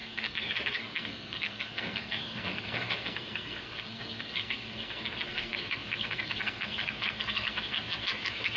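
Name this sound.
heron chicks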